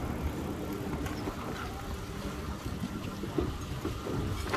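Steady low rumble of a bicycle rolling over paving, with a faint hum under it and a sharp click near the end.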